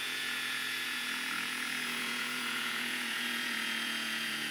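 Corded electric drill running steadily at speed with a foam polishing pad, buffing a plastic headlight lens: an even motor whine.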